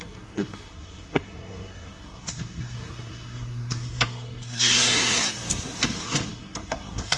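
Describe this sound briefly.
Sterling Digibinder perfect binder running a binding cycle, milling the spine, gluing and clamping the cover onto a book. A steady motor hum carries clicks and knocks.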